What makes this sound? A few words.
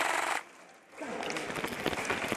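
airsoft gun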